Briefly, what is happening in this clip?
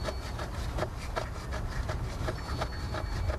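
Hand tools and bolts clinking and knocking irregularly against metal as bolts are taken out of a diesel truck engine's EGR piping, over a steady low rumble.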